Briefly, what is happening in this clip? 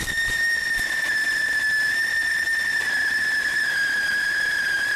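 Whistling flower-pot ground fountain firework spraying sparks with a loud, steady shrill whistle over a hiss, holding one pitch for the whole time.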